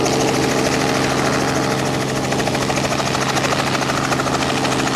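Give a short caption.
Robinson R44 II helicopter hovering and hover-taxiing just above the ground: steady rotor beat over its six-cylinder Lycoming piston engine, easing gradually quieter.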